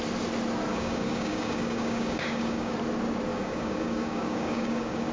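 Steady machine hum, like a fan or appliance running, with one sharp click about two seconds in.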